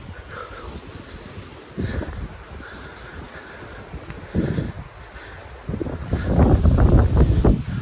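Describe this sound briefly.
Wind buffeting the microphone in uneven gusts.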